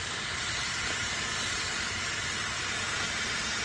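Steady, even background hiss with no distinct events in it.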